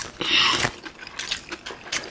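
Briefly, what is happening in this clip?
Crispy deep-fried pork belly (bagnet) being bitten and chewed, with a dense run of short, irregular crunches and wet chewing sounds.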